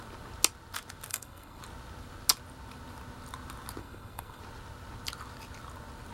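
An empty, crisp waffle cone being bitten and chewed: sharp crunches, the loudest under half a second in and again about two seconds in, then fainter chewing crunches.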